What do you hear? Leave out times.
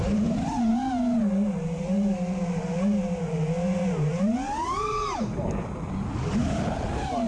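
FPV freestyle quadcopter's brushless motors and propellers whining at a steady buzzing pitch.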